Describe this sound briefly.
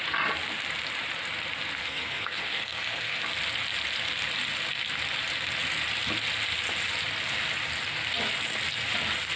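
Salted shark pieces and sliced chillies sizzling steadily in hot oil in a wok, stirred with a metal spatula that scrapes and clinks against the pan now and then.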